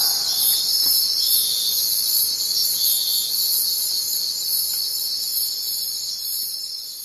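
Crickets chirping faintly in a steady rhythm, about three chirps a second, stopping near the end.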